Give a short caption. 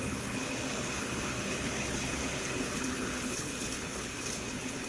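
Dyson ball upright vacuum (a DC41 fitted with a DC65 Animal Complete cyclone pack and cleaner head) running steadily over carpet, a constant rush of suction with a high whine. Scattered little crunches and clicks as bits of rock salt are sucked up.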